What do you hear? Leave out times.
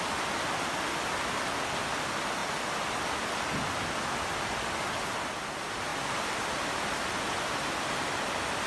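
Very heavy rain pouring steadily onto banana plants and the trees around them, an even, dense hiss of water striking broad leaves.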